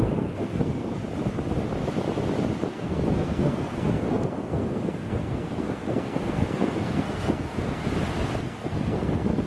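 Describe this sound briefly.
Wind buffeting the microphone over the steady wash of small waves breaking on a sandy beach.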